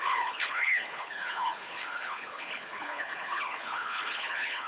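Several wild birds chirping and calling in the background, many short whistled notes overlapping, with a louder rising-then-falling whistle about half a second in.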